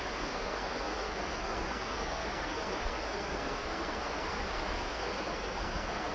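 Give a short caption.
Small rocky brook rushing over riffles and stones: a steady, even wash of running water.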